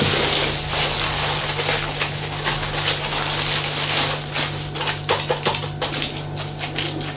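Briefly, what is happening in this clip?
Aluminium foil crinkling and rustling as hands roll and press a foil-wrapped log against a cloth, with many small irregular crackles.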